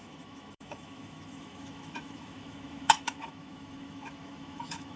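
A slotted metal spoon clicking a few times against an aluminium kadai, the loudest click about three seconds in, as cashews and melon seeds roast in a little ghee over a low steady background.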